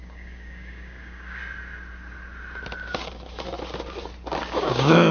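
A cardboard toy box handled and turned over, with a few light clicks. About four and a half seconds in, a man's loud, drawn-out wordless vocal sound starts, its pitch bending.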